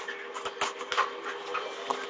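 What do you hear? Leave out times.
Hand potato masher squashing boiled potatoes in a plastic bowl: soft, irregular clicks and scrapes as it presses through the potatoes and knocks the bowl, over a faint steady hum.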